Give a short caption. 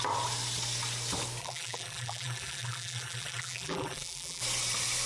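Tap water running steadily into a stainless steel sink full of soaking raw ribs.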